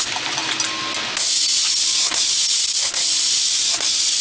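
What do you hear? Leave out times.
Compressed-air spray gun hissing steadily as it sprays a coat of sealer onto a bare wood table top.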